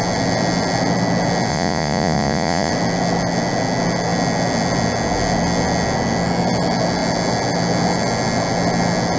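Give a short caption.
Tattoo machine running with a steady buzz while its needle works into skin, lining a stencil.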